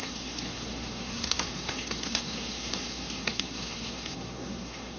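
Hot frying pan sizzling faintly as fried onion is scraped out of it with a silicone spatula, with light scraping clicks; the sizzle stops about four seconds in.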